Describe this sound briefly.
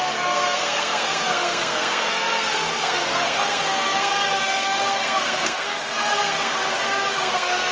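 A machine's whine whose pitch wavers slowly up and down without a break, like a power tool working under changing load.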